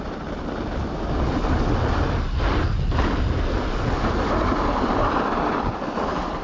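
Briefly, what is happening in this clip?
Wind buffeting the microphone of a camera carried while riding a mountain bike over packed snow and ice, with a low rumble that swells and fades and a few short knocks.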